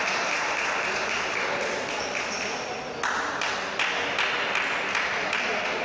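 Celluloid table tennis ball clicking on the table and bats, a quick even run of about two or three clicks a second that is sharpest in the second half, over a steady hiss of hall noise.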